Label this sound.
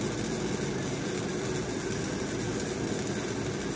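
welding arc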